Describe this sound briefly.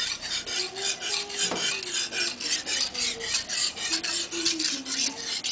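Steel chef's knife blade being stroked back and forth on a wet whetstone.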